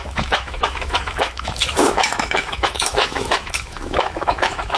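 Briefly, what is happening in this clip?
Close-miked slurping and chewing of enoki mushrooms in spicy chili-oil broth: a dense, irregular run of wet smacks and slurps.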